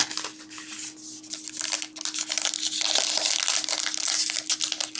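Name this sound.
card pack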